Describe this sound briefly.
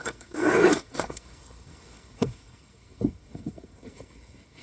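Handling noises in a car's front seat as a person changes her shoes: clothing rustling, scattered sharp clicks and small metallic jingling, coming in clusters with short pauses.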